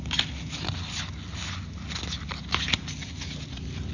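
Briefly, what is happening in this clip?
Pokémon trading cards being handled and laid down on a sheet of bubble wrap: scattered soft crinkles and light clicks of card and plastic, over a low steady hum.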